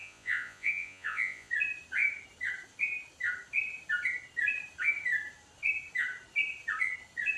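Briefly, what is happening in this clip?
Yellow-vented bulbul singing loudly: long, rapid, bubbling runs of short chattering notes.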